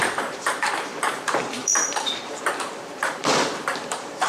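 Table tennis rally: the ball clicks against the paddles and bounces on the table in an irregular run of sharp ticks. One much louder crack about three and a half seconds in, and a brief high squeak about two seconds in.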